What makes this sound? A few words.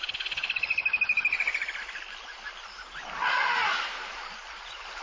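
animal call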